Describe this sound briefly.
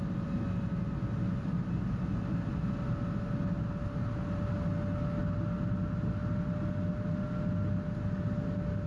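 Shinkansen train heard from inside the passenger car while running at speed: a steady low rumble with a thin whine that rises slowly in pitch as the train gathers speed.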